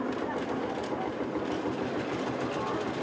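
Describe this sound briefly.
Steam traction engines running along a road: the mechanical clatter and beat of the engines' motion and exhaust as one passes close by and another comes on.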